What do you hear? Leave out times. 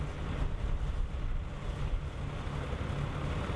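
Volvo BM 350 Boxer tractor's diesel engine running steadily under load as it pulls a trailed Dronningborg D600 combine harvester, with the combine's threshing machinery clattering through the barley.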